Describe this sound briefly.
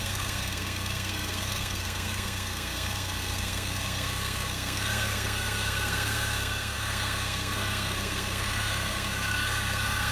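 Typical GC6880MD3Y industrial sewing machine running at a steady speed with its bobbin winder engaged, winding thread onto the bobbin, with a high whine over the motor hum.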